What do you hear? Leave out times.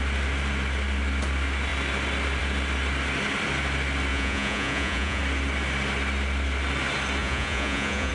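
Lockheed L-188 Electra's four Allison 501 turboprop engines running steadily in flight, heard from inside the cockpit: a loud, even propeller drone with steady low hums in it.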